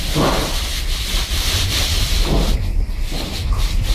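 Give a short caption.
Straw rustling and crunching as puppies scramble and roll in it, over a steady low rumble of wind or handling on the microphone.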